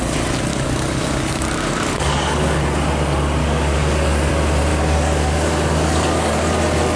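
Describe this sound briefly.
Heavy diesel trucks passing close by on a highway: a deep engine drone and tyre noise.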